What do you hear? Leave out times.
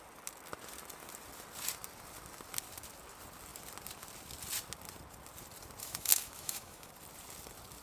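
Small fire catching in dry twigs and tinder: scattered sharp crackles and snaps, with rustling of dry twigs being handled and laid onto the flames.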